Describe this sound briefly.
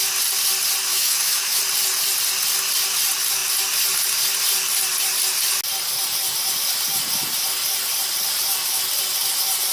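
Angle grinder fitted with a sanding disc running steadily, its motor whine constant while the abrasive hisses against a round wooden rail being sanded smooth.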